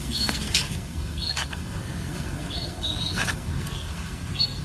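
Pet canaries chirping in the background: short high two-note chirps, each stepping down in pitch, coming roughly once a second. Faint taps and rustles come from cards being handled and turned over.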